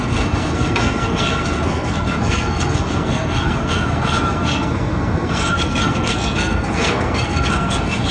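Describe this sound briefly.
Repeated hand scraping and rubbing strokes on a surface being prepared for paint, over a steady low hum.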